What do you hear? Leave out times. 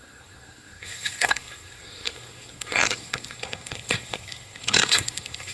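Dry leaves and twigs crunching and crackling under goats' hooves in a few short bursts.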